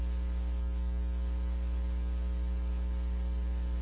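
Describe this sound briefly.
Steady electrical mains hum: a low drone with a row of fainter higher tones, over a faint hiss.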